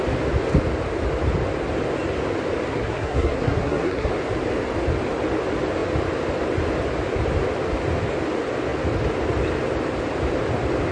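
Steady rumbling noise with hiss above it, even and unbroken, like wind on a microphone, with one faint knock about half a second in.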